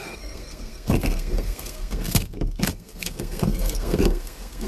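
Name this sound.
power tool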